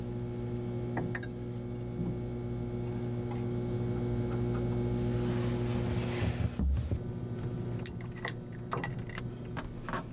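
Steady low machinery hum in a boat's engine compartment. In the second half come several sharp metallic clicks and clinks as the sea-strainer parts and fittings are handled and refitted.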